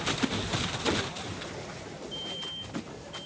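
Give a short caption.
Fire hose stream hitting a burning room.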